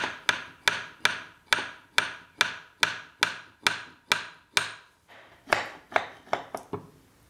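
A steel hammer lightly tapping the lower journal bearing of an 1890s Reed lathe's cast-iron headstock to work it loose. There are about a dozen sharp metallic taps at roughly two and a half a second, then a few slower ones. A short cluster of louder knocks comes near the end.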